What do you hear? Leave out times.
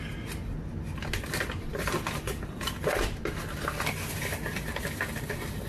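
A bag of cornmeal rustling and crinkling as it is opened and handled.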